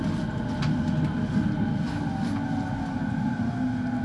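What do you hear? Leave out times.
Running sound inside a JR East 209 series commuter train motor car slowing down: steady wheel-and-rail rumble under an electric motor whine that falls slowly in pitch.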